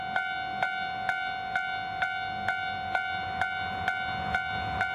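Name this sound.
freight train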